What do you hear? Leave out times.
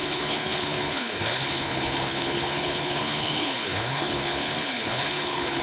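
Chainsaw cutting through a very large log.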